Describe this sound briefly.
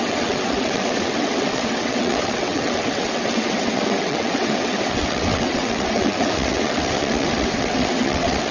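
Steady rush of flowing river water.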